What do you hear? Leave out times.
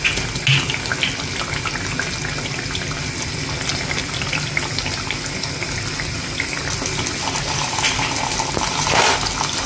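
Chicken karahi simmering over a gas flame while oil is poured onto a lump of hot charcoal sitting in a small steel bowl in the pan, sizzling as it smokes.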